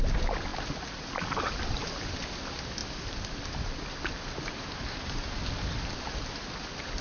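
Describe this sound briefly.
A small wooden boat being paddled through flooded brush: water splashing and lapping.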